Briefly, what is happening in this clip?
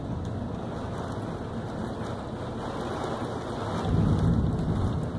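Heavy rain pouring steadily during a severe thunderstorm.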